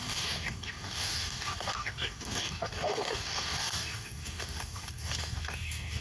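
Hens clucking softly close by, a few short calls, while chicken feed trickles and clicks down a tube into their trough.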